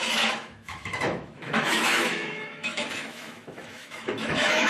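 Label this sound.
baking peel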